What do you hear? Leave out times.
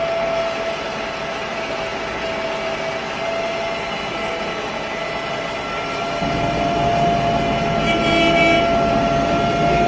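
Voith DIWA 864.3 automatic gearbox of a 2007 MAN Lion's Classic CNG city bus, heard from inside the passenger cabin: a steady high tone that dips a little in pitch and climbs again, over the MAN E2876 gas engine.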